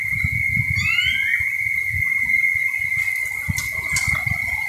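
A steady, high, unbroken insect drone over a low rumble of wind buffeting the microphone, with a bird's short rising call about a second in.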